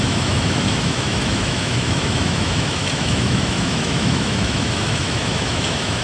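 Steady rain during a thunderstorm, an even hiss, with a low rumble of thunder underneath.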